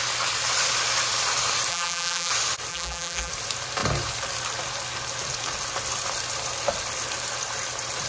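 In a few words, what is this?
frying meat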